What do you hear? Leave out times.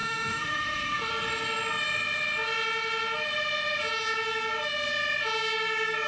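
German two-tone emergency vehicle sirens (Martinshorn), more than one sounding at once, each stepping back and forth between two pitches.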